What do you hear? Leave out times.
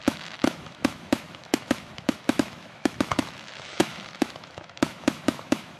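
Fireworks display.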